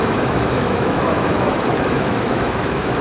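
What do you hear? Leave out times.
Steady street traffic noise as a tram runs away along the tracks, slowly fading.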